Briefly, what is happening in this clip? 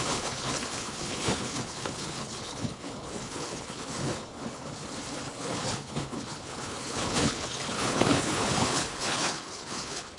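A shopping bag rustling and crinkling as a pillow is pushed back into it and the bag is handled, in uneven bursts.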